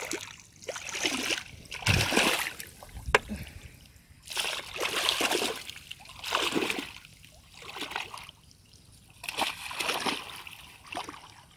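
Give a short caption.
Shallow water splashing, sloshing and dripping in irregular bursts as a person wades through it and dips and lifts a wicker basket fish trap.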